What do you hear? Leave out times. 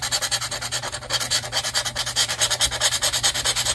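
Scratch-off lottery ticket being scraped with a handheld scratcher tool.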